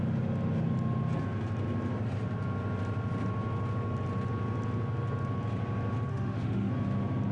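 Volvo Penta D6 380 diesel stern-drive engine running steadily at cruising speed on a planing boat: a steady low drone with a thin, steady whine above it.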